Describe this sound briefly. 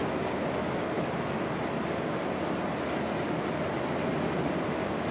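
Steady engine rumble and rushing water of a moving boat heard from its deck, with wind on the microphone.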